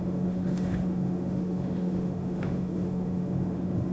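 Mouth chewing a bite of fresh yellow date, faint and wet, with a few soft clicks. A steady low hum runs underneath.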